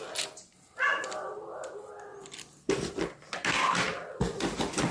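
A dog whining faintly in the background, then loud rustling and knocking from gloved hands handling a metal honing guide, the loudest part in the second half.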